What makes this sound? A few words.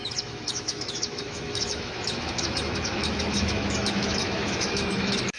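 cockatiel chick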